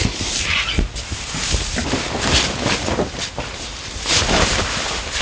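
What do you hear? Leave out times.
Clothing rustling and brushing in irregular spells as a T-shirt is pulled off over the head and a sweater pulled on, with a few small knocks.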